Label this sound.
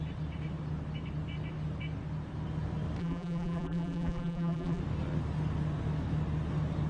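traffic noise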